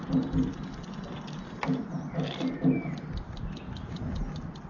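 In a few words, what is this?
toy fish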